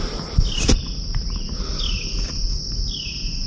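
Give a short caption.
Steady high-pitched chorus of insects, likely crickets.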